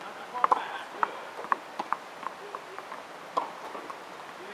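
Tennis balls struck by rackets and bouncing on a hard court: about a dozen sharp, separate pocks, some in quick pairs.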